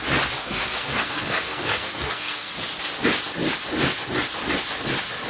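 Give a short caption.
Sped-up scrubbing of a soaked rug with a hose-fed brush on a pole: a steady hiss of spraying water under fast, regular brush strokes.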